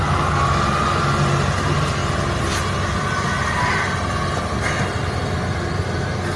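Steady low mechanical hum with background noise, with a few faint clicks partway through.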